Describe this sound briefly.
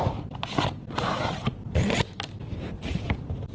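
Wooden pestle grinding dried oolong tea leaves in a mortar.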